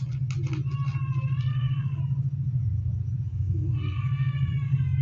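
Newborn kitten mewing: two long, high, wavering mews, the first about half a second in and the second about three and a half seconds in, with a few soft clicks near the start. A steady low hum runs underneath.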